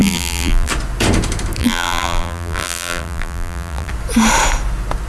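A drunk woman's breathy gasps and sighs, short and repeated, as she is half-carried along, with a few light clicks between them.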